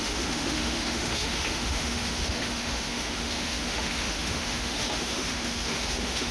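Steady rain falling on pavement and yard, an even hiss with scattered drops ticking close by.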